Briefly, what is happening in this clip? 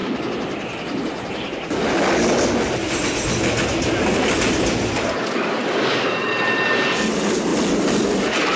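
Railway train running fast, with a steady clatter of wheels on rails and a rushing noise.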